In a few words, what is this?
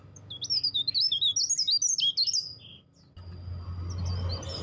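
warbler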